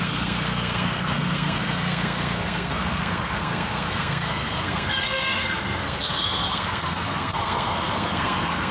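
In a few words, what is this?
vehicle engine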